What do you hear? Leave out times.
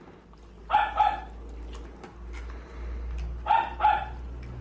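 Puli puppies lapping milk from a shallow bowl, a soft continuous wet lapping.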